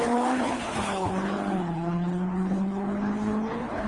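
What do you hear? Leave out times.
A car engine revving, its pitch repeatedly climbing and falling, with steadier stretches of held engine speed in between.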